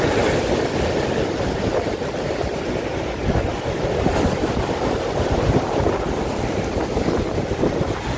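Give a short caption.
Sea waves breaking over a rocky shore and surf churning between the rocks: a continuous rushing wash that swells and eases with each surge.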